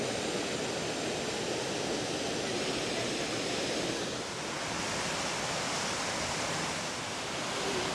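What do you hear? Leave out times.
Öxarárfoss, a small waterfall, rushing steadily.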